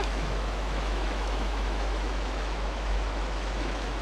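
A lava gull gives one short cry right at the start, over a steady wash of shoreline noise.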